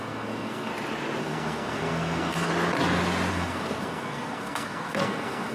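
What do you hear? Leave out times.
A parkour runner's hand plants and landings on concrete, heard as several sharp thuds and slaps over steady outdoor street noise.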